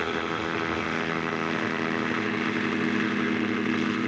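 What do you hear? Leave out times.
Light gyrocopter's engine and propeller running and growing louder.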